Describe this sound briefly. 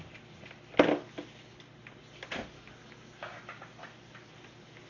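Irregular knocks and clunks of objects being handled and set down on a hard surface.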